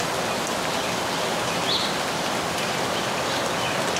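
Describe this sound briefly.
Outdoor ambience: a steady hiss of background noise with a few brief high bird chirps scattered through.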